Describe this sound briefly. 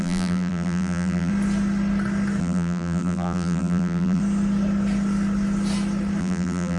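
Sharp domestic microwave oven running with metal inside: a steady hum, with a few faint crackles from sparks arcing between the pieces of silver in the crucible.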